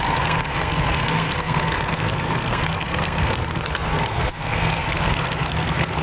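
Steady rain with many small drop impacts close by, over the low, steady rumble and faint whine of a jet airliner's engines as it rolls down the runway.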